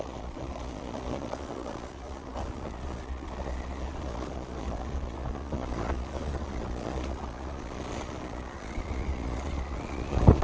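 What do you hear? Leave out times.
Wind rushing over the microphone and the hiss and scrape of sliding down over tracked snow.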